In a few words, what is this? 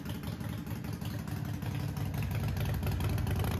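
motorcycle engine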